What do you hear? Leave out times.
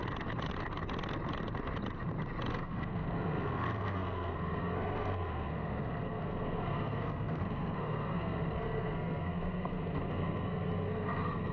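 Sand rail's engine running as it drives across the dunes.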